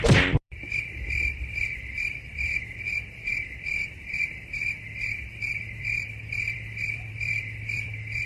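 Cricket chirping, a steady chirp repeating about twice a second. It cuts off abruptly near the end and a different steady tone takes over.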